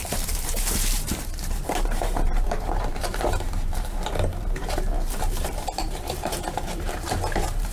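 Clear plastic shrink-wrap crinkling and tearing as it is pulled off a sealed trading-card box by hand, with a steady run of small irregular crackles.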